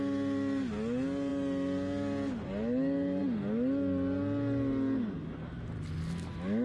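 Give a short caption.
Snowmobile engine revving hard as the sled ploughs through deep powder.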